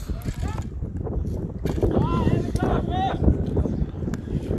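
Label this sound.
voices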